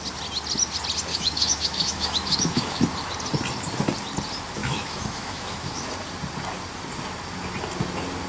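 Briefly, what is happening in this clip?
Horses cantering on a sand arena.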